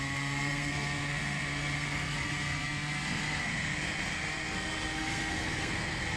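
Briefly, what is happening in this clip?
Comer C50 two-stroke 50cc kart engine running hard on track.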